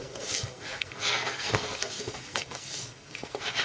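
Pages of a paperback colouring book being turned and handled: faint paper swishes and rustles with a few soft ticks.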